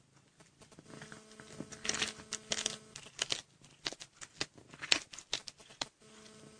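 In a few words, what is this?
cat eating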